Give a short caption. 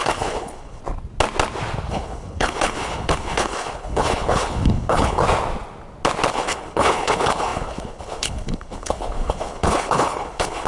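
About twenty pistol shots from a Springfield Armory XD(M) with a red-dot sight, fired mostly in quick pairs of double taps, with short gaps between groups as the shooter moves between targets.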